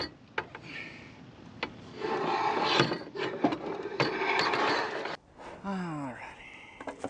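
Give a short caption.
Knocks and clatter from an aluminium-framed solar panel being lifted onto metal roof-rack crossbars and set in place.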